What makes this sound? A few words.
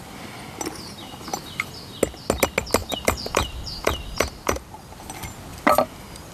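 metal tools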